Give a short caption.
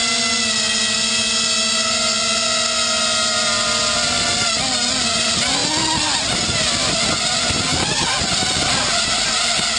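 The four brushless motors and propellers of an FPV250 quadcopter whining in flight, picked up by the camera on the drone itself.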